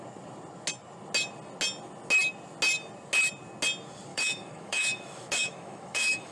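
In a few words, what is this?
hammer on anvil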